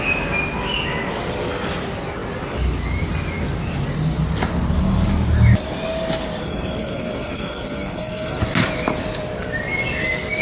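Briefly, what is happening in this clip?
Songbirds chirping and trilling around, several calls overlapping.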